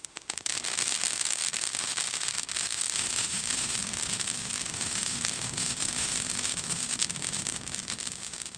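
Campfire of dry firewood and burnable garbage burning hard, crackling with a dense run of pops over a steady hiss. It builds within about a second and fades just before the end.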